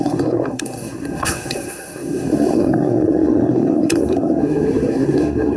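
Baitcasting reel being cranked, a steady gear whir in two stretches with a short break about one and a half seconds in. A few sharp clicks of handling fall over it.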